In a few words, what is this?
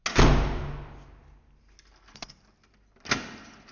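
door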